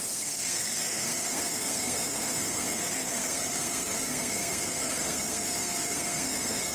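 Steady, loud hissing rush from a CNC gantry thermal cutting machine cutting steel plate. The torch finishes its cut near the start, and the hiss carries on unchanged after it.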